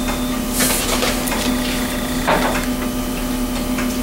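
Room tone with a steady low hum, and a few brief rustles and taps of paper sheets being handled at a table, one about a second in and another about two and a half seconds in.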